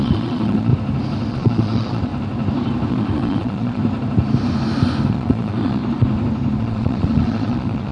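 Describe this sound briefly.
A steady low mechanical hum, with a few faint clicks and knocks scattered through it.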